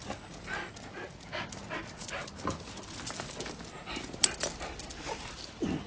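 A dog panting in quick, short breaths, with scattered small rustles and clicks and one sharp click about four seconds in.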